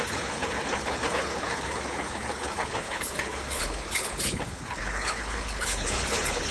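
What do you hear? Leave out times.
Shantui crawler bulldozer's diesel engine running steadily, with the clatter of its steel tracks.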